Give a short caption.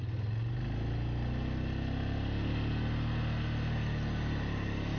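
Quad bike (ATV) engine running under way.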